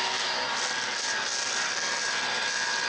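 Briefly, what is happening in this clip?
A Hart battery-powered pressure cleaner runs on its low setting, spraying soap foam through a foam-cannon bottle: a steady motor whine over a hissing spray.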